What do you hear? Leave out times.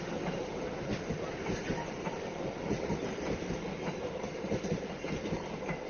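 KAI CC 203 diesel locomotive hauling a passenger train sounds its horn.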